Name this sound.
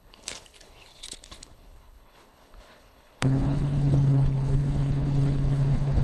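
outboard motor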